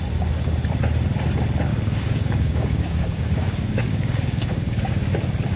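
Outdoor handheld ambience: a steady low rumble with scattered light clicks and rustles from handling, over a steady high whine.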